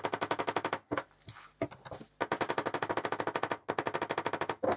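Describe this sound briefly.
Old geared hand crank drill handled and worked on metal.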